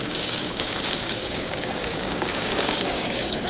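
Cardboard pieces of a 2000-piece jigsaw puzzle pouring out of the box onto a tabletop: a steady rustling patter of many small pieces landing and sliding over one another.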